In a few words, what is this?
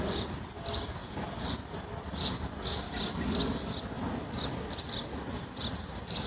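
bird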